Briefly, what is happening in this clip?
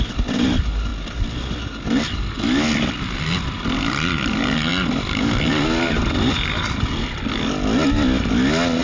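KTM 300 EXC's single-cylinder two-stroke engine, heard from the rider's chest, revving up and falling back again and again as the bike is ridden hard around a motocross track. Short knocks and clatter come from the bike over the bumps.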